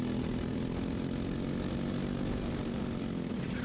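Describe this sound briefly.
Racing kart engine running hard on track.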